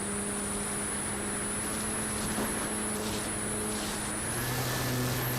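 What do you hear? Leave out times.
Electric motor and propeller of a Flyzone Switch RC plane, heard from its onboard camera under steady wind rush.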